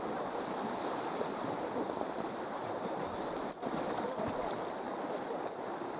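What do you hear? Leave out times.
Shallow, fast-flowing rocky river rushing steadily, with splashing from legs wading through the current.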